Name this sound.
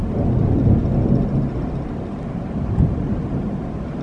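thunder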